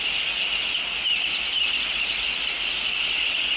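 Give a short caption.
A steady, high-pitched chorus of wildlife chirring and chirping without pause.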